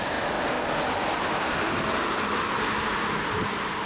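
Street traffic noise with an old-fashioned tram rolling away on its tracks: a steady rushing rumble that swells about a second in and slowly fades toward the end.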